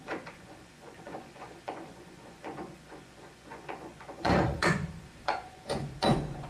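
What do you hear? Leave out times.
Tubing cutter being turned by hand around a copper water pipe, giving scattered light clicks and ticks.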